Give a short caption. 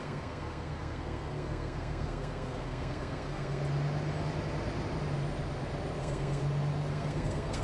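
Onboard sound of a Scania K360UA articulated bus under way, heard from inside the cabin: its diesel engine droning steadily under road and tyre noise. The engine note grows louder and eases off several times.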